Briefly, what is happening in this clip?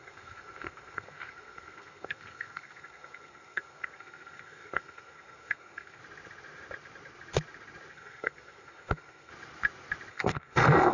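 Creek water heard from a submerged camera.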